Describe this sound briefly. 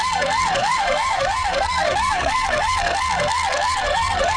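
Ambulance siren in a fast yelp.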